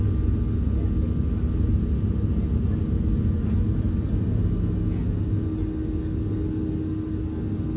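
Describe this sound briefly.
Airliner cabin noise during the takeoff roll: jet engines at takeoff thrust over a heavy low rumble.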